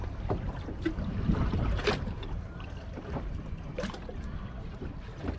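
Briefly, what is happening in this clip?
Wind buffeting the microphone on an open boat deck, over water moving around a drifting fishing boat. Scattered clicks and knocks from handling on deck.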